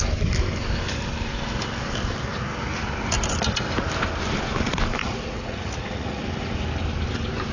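Steady low hum with a few sharp clicks or knocks, the loudest near the middle and another about a second later.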